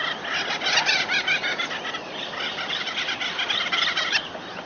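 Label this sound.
woodpecker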